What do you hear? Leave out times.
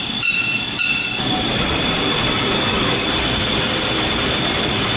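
Steady machine-shop noise of machinery running.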